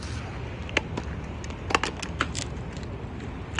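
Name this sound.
phone handling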